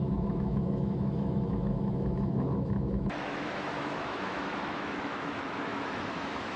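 Steady low engine and road rumble heard from inside a car on a wet road. About three seconds in it gives way abruptly to an even hiss of wind and tyres from a bicycle riding on a wet road.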